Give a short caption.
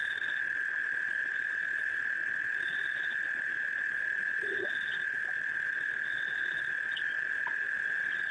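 Steady high-pitched night chorus of frogs and insects at a waterhole.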